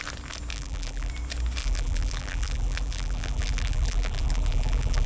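Plastic bag of brown sugar crinkling and crackling as it is handled and squeezed to pour sugar out. A steady low rumble runs underneath and grows slightly louder.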